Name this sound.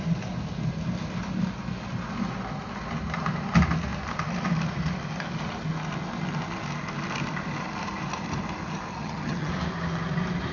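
model locomotive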